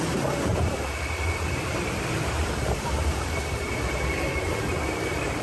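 Rushing, churning water around a round raft boat on a river-rapids ride, under a steady low rumble. A faint high squeal comes and goes over it.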